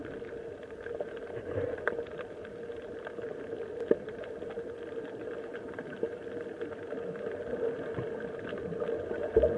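Underwater ambience picked up by a submerged camera: a steady muffled drone with scattered clicks and knocks, the loudest knock about nine and a half seconds in.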